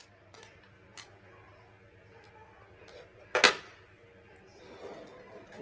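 Small clicks of a USB charging cable, wires and a power-bank module being handled on a table, with one louder, sharp knock a little past the middle.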